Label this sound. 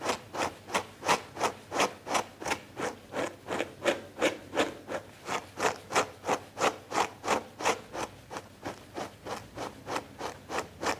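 brush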